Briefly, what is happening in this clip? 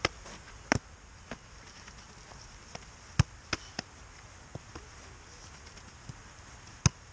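A football being volleyed and caught in goalkeeper gloves.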